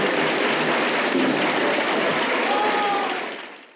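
Television studio audience applauding after a jazz number, heard on an old home acetate-disc recording of the broadcast. The applause fades out to silence in the last half second.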